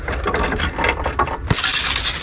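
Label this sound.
cordless drill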